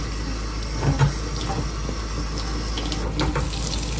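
Kitchen faucet running steadily into a stainless steel sink, the water splashing over a young goat being washed under the stream.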